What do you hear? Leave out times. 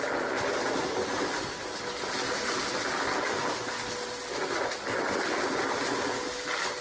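Bissell PowerForce upright vacuum cleaner running steadily while being pushed through a pile of mixed debris on carpet. Its noise surges louder and softer with each stroke.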